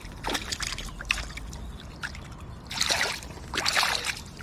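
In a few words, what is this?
fish splash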